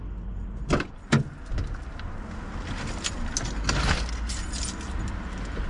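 Handling noises inside a car as an insulated delivery bag is set on the passenger seat: a few sharp knocks about half a second in, then rustling, over a steady low rumble.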